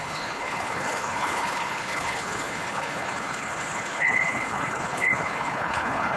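Urban street ambience with a steady wash of traffic noise. Past the middle, two short high chirps sound about a second apart.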